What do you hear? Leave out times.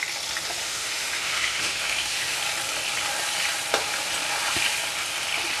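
Turmeric-coated vegetable pieces, brinjal strips among them, sizzling steadily in hot oil in a metal kadai, with a metal spatula stirring and turning them.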